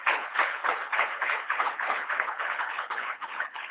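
Audience applauding with many overlapping hand claps, thinning to sparser claps near the end.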